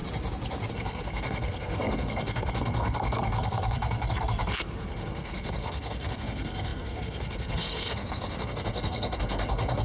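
Caran d'Ache Luminance colored pencil shading on paper: fast back-and-forth scratchy strokes as a colour swatch is filled in. The strokes stop sharply about four and a half seconds in, then start again more softly on the next swatch and grow louder toward the end.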